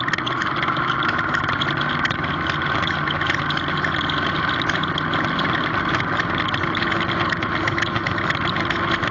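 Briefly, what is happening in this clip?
Motorcycle engine running steadily at cruising speed, its pitch drifting only slightly, mixed with steady wind and road noise.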